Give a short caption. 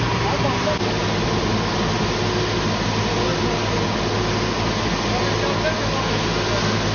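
A water tanker truck's engine running steadily while water sprays from a hose onto pavement.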